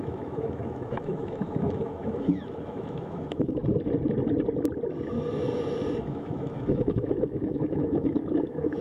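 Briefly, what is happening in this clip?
Scuba diver breathing through a regulator underwater.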